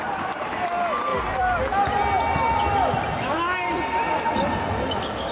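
Live basketball court sound: a ball bouncing on the hardwood and sneakers squeaking in short rising and falling chirps, with players' voices in the arena.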